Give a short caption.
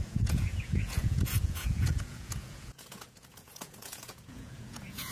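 A curved iron hand blade cutting through raw potato: a series of short, crisp cuts.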